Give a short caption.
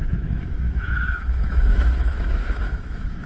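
Wind buffeting an action camera's microphone during a run down a groomed ski slope, with the hiss and scrape of snow sliding underfoot.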